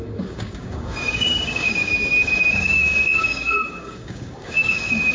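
A high, steady whistling tone, held for about two and a half seconds, breaking off shortly before the four-second mark and starting again about a second later. A fainter, lower tone comes in briefly now and then alongside it.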